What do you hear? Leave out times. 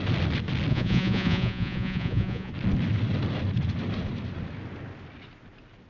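Battle sound of heavy gunfire and shell explosions, a dense rumble packed with sharp blasts.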